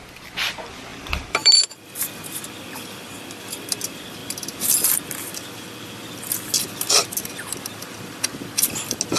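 Small clicks and metallic clinks from handling a steel tape measure while measuring timber. The loudest is one sharp, ringing metallic clink a little under one and a half seconds in.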